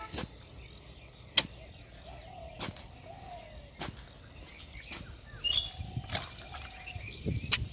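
A digging tool's metal blade chopping into wet clay mud with sharp knocks about every second, and wet thuds as clods are lifted out and dropped. Near the end, a louder, low wet squelching as a hand works in the muddy water.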